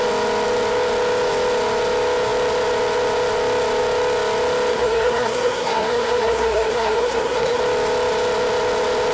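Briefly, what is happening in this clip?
Quadcopter's brushless motors and propellers whining steadily at a constant pitch, heard through the onboard camera.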